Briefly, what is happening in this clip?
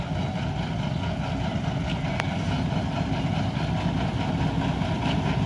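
Vintage Uerdingen diesel railbus standing at the platform with its underfloor diesel engine idling steadily, the hum growing gradually louder.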